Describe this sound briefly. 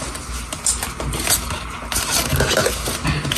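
A stack of Topps baseball cards being thumbed through by hand and set down into piles, giving faint, scattered papery clicks and slides.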